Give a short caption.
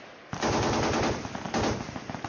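Belt-fed machine guns firing in repeated bursts of rapid automatic fire.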